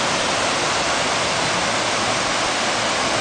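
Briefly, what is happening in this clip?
Decorative waterfall cascading down a tall artificial rock facade: a steady, unbroken rush of falling water.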